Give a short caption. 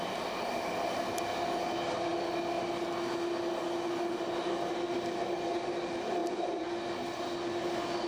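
Electric train running along the line, heard from inside its rear cab: a steady rumble of wheels on rail under a humming tone.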